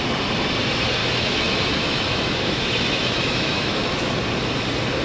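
Steady rushing hum of an electric regional train at the station platform, even in level throughout.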